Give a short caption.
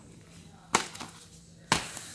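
Cardboard beach-ball packages and a cardboard shipping box being handled.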